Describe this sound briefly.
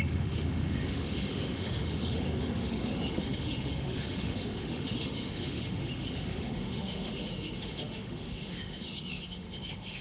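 A flock of young chickens peeping and clucking steadily.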